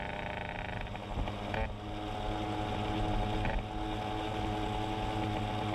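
Small moped engine running hard under way, a buzzy drone whose note breaks and drops about one and a half seconds in and shifts again about three and a half seconds in, then climbs back up.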